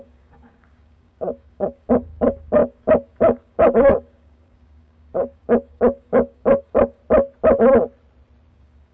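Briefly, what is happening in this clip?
Male barred owl hooting close to the microphone.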